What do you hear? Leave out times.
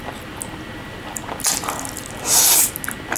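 Close-miked eating sounds of a person taking a last mouthful of spicy nuclear fire noodles.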